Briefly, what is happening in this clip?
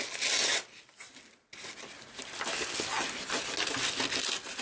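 Kraft-paper mailer envelope being cut with scissors and torn open, with irregular paper rustling and tearing and a few louder sharp bursts.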